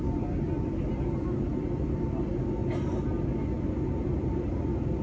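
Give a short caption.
Steady cabin roar of an Airbus A320neo in flight, heard inside the cabin at a window over the wing: engine and airflow noise with a faint steady tone running through it.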